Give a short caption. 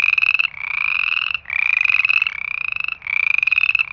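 Western chorus frogs calling.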